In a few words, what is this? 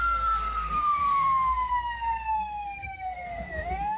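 siren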